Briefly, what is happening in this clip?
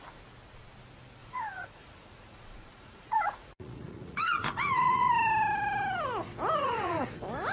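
Husky puppy howling in a long run of rising-and-falling cries, some drawn out, some short, over a steady hum. Before it come a few faint squeaks from a newborn puppy.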